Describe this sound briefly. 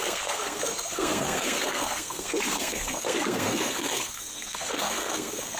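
Irregular splashing and sloshing of river water as someone wades and stirs the shallows to drive fish into a net.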